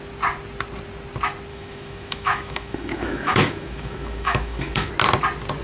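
Small, sharp metallic clicks and taps of a hook pick working the pins of a 5-pin euro cylinder lock under tension, sparse at first and coming more often in the second half, with one louder click a little past the middle.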